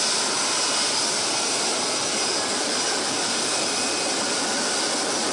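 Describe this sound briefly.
F-35B Lightning II's jet engine and lift fan running at hover power during a vertical landing approach: a loud, steady noise with a faint high whine on top.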